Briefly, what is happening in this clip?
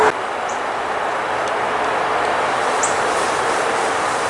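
Steady outdoor background noise with a few faint, short, high bird chips.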